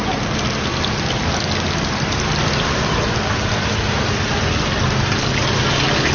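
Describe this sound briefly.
Street-stall ambience: a steady hiss over a low hum.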